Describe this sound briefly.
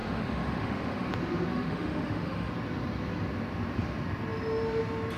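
Steady hum of a U-Bahn train standing at a platform in an underground station.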